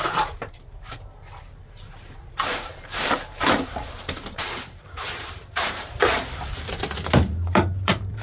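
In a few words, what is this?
hand tools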